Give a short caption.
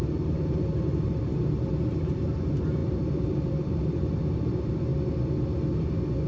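Steady cabin noise of a Boeing 757-200 in flight, heard from a window seat by the wing: a deep, even rumble of engines and rushing air, with a faint steady hum running under it.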